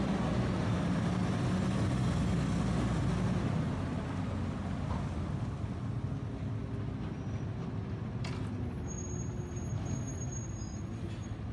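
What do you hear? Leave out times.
Front-loader garbage truck's diesel engine running.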